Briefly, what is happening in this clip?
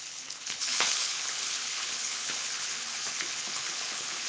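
Shrimp and minced meat frying in a hot wok, a steady sizzle.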